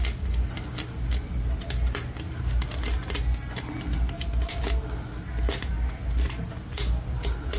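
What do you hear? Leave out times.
Thin plastic drink bottle held and shifted in the hands, giving faint, irregular crackles and clicks over a low steady hum.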